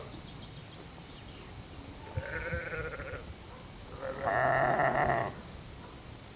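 Lambs bleating: four wavering calls, the loudest and longest about four and a half seconds in.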